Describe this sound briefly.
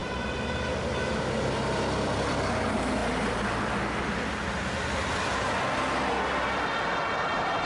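Convoy of tow trucks driving past, their diesel engines running.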